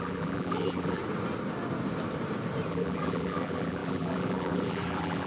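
Steady road and wind noise heard inside a moving vehicle's cabin at highway speed.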